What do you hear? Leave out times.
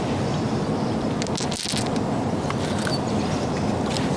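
Sharp clicks and light rattles of small hard objects being handled by hand, as plastic puzzle cubes are set down and small pieces are jiggled in the palm.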